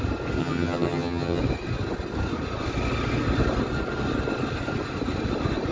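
Ride noise from a moving scooter: its engine running under a steady, uneven low rumble of wind and road noise.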